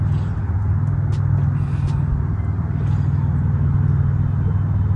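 Steady low rumble of outdoor background noise at an even level, with no distinct events.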